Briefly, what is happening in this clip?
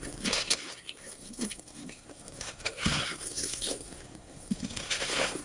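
Dry sand-cement chunks crushed and crumbled between bare hands: gritty crunching in repeated bursts, with loose grains and grit trickling down.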